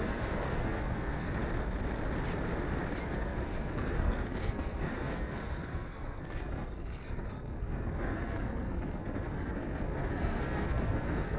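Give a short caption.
Steady rush of air and motor noise picked up by a small camera riding on board an EasyStar RC foam model plane in flight, with no clear pitch and a few faint clicks.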